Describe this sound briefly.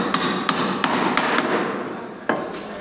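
Hammer blows on a timber brace of a plywood column formwork box: a few spaced strikes.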